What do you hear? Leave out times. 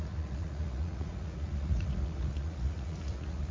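Utility vehicle's engine idling steadily: a low, even drone.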